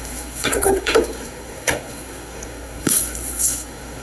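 Small clicks and knocks of handling as an XLR cable is fitted to an Electro-Voice RE20 microphone on its stand: a few light clicks about a second in, another near two seconds, and one sharp, louder click a little after three seconds, over faint hiss.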